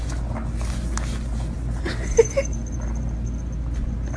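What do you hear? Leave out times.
A cat meowing.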